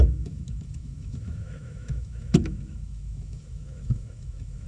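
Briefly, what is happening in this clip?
Hands fitting a new brake light switch at the brake pedal arm under a car's dashboard: irregular clicks and knocks of plastic and metal with light rustling.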